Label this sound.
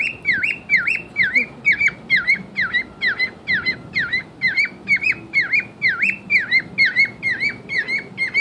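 cockatiel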